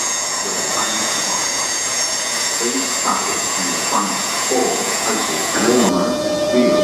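Electric multiple-unit trains moving through a station platform: a steady high-pitched whine from the trains, with voices underneath. About six seconds in, the sound changes abruptly to a different set of steady tones from a train close by.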